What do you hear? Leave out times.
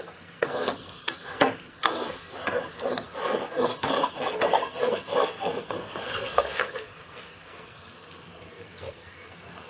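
A metal spoon stirring thick potato curry in an aluminium pot, with repeated scrapes and clinks against the pot sides.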